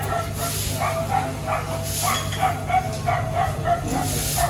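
A dog yapping over and over, about three short high barks a second, over a steady low hum.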